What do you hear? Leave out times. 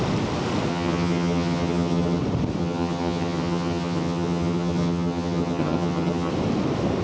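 Ocean surf washing over a rocky shore, mixed with wind buffeting the camcorder microphone: a steady low rumbling rush.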